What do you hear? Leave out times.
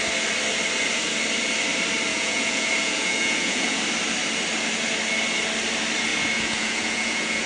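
ILIFE V5S robot vacuum running: its suction fan and brushes make a steady high whine and a low hum over a constant hiss, at an even level throughout.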